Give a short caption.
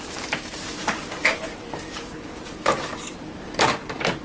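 Thin plastic bread bag crinkling and rustling as a slab of soft rolls is slid out of it onto a wooden cutting board.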